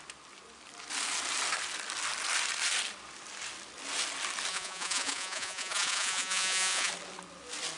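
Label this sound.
plastic sheeting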